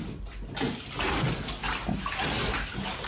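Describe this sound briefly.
Bath water sloshing violently back and forth in a full bathtub, rocked by the earthquake, slopping over the rim in irregular surges.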